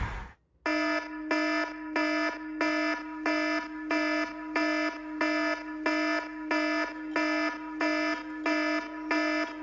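Smartphone alarm beeping in a steady repeating pattern, about three beeps every two seconds, starting about half a second in.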